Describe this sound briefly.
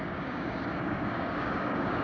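Semi truck approaching and passing close by.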